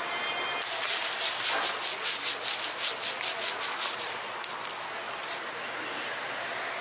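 Quick rhythmic scraping on a hotteok griddle, about four or five strokes a second for around three seconds, over a steady frying hiss.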